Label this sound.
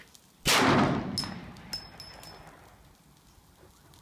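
pistol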